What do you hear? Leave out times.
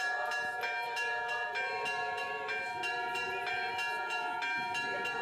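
Orthodox church bells ringing a continuous festal peal: several bells sounding together in quick, even strokes, each stroke leaving a ringing tone.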